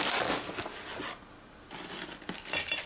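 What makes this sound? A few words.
crinkling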